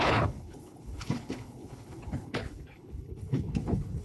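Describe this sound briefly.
Alpine coaster sled running down its tubular steel rails, its wheels rumbling steadily, with wind buffeting the microphone.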